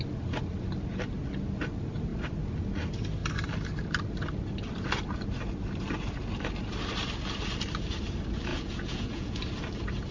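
A person chewing a mouthful of crunchy fried, breaded food, with scattered small crunches throughout, over a low steady hum.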